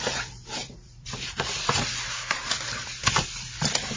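Bone folder rubbing along score lines on patterned paper, a dry scraping of paper with a few light taps, starting about a second in.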